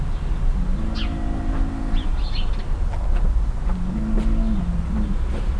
heiderscheid, farmstead
At a farmstead nearby a willow.
A constantly loud mooing cow and moves behind a bush. Other cows answer more silently. Cars passing by in the nearby street, birds chirping and a rooster call.
Heiderscheid, Bauernhof
Auf einem Bauernhof neben einer Weide. Eine Kuh muht ständig und laut hinter einen Busch. Andere Kühe antworten etwas leiser. Autos fahren auf der nahe gelegenen Straße vorbei, Vögel zwitschern und ein Hahn kräht.
Heiderscheid, éolienne
A côté d’une éolienne, un matin d’été venteux. Le bruit continu d’un générateur à l’intérieur et le bruit du mouvement régulier des pales de l’éolienne. Dans le lointain, on entend le trafic sur la route proche
Project - Klangraum Our - topographic field recordings, sound objects and social ambiences
Heiderscheid, Luxembourg, August 2011